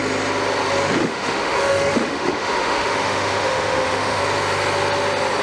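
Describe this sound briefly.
Liebherr 924 wheeled excavator's diesel engine running steadily under hydraulic load while it works its grapple.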